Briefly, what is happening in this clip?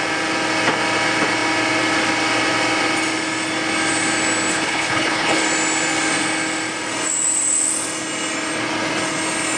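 Steady, loud din of running foundry cleaning machines, with constant humming tones and cast-iron parts rattling and scraping on the vibrating feed chutes.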